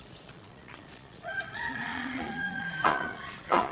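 A rooster crowing once, a long call held in stepped pitches, starting about one and a half seconds in. Near the end, two sharp knocks about two-thirds of a second apart.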